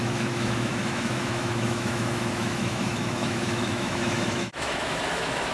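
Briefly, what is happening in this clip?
Small outboard motor on an inflatable dinghy running steadily, a low even hum over the hiss of water and wind.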